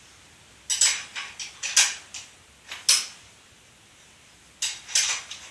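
Light metallic clinks and clatters of a hand tool and bicycle parts being handled at a folding bike's front wheel during a tyre change, in a run of short knocks about half a second in and a second cluster near the end.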